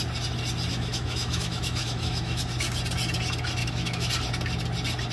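A fork beating eggs and buttermilk in a shallow baking pan, its tines scraping and rubbing the pan bottom in quick, steady strokes.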